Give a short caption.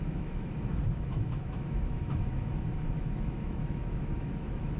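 Toronto streetcar, heard from inside, with a steady low rumble of the ride along the track and faint steady tones.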